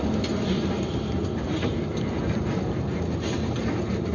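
Intercity bus running on the road, heard from inside the cabin: a steady low rumble of engine and road noise with a few faint rattles.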